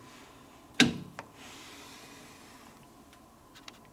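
A single sharp knock about a second in, a lighter click just after it, then faint rubbing and a few small ticks, from handling on the lathe.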